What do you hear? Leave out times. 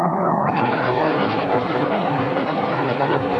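Sustained heavy machine-gun fire, a dense unbroken rattle, laid over strafing footage.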